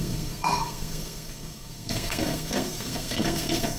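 Steel spoon stirring fried onions and freshly added ground masala in a black kadai, with a single sharp clink against the pan about half a second in. From about two seconds on come irregular scraping strokes of the spoon over the pan, with the frying sizzling faintly underneath.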